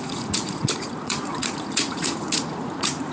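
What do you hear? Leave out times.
A toddler's rubber rain boots stamping in a shallow, nearly emptied puddle on wet asphalt.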